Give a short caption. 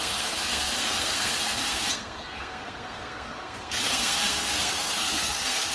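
Electric arc welding with a Titanium Unlimited 200 welder.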